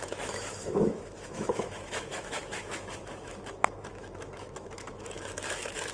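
Rapid crackling and rustling of something being handled over a bowl, a dense run of small clicks with one sharp click about four seconds in.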